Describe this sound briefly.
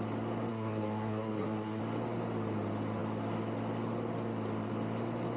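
Valtra 8400 tractor's six-cylinder diesel running steadily under load, heard close to the exhaust stack.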